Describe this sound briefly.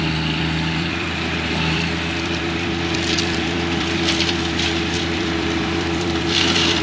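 John Deere 1025R compact tractor's three-cylinder diesel running steadily under load, driving a PTO-powered offset flail mower that is cutting down grass and blackberry vines; a steady engine drone.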